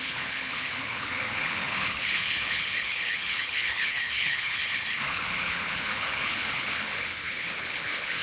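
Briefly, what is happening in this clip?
Handheld electric angle grinder running and grinding a small metal part, throwing sparks: a loud, steady, hissing grind whose tone shifts several times.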